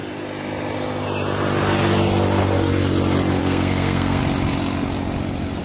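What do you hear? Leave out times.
A motor vehicle passing close by.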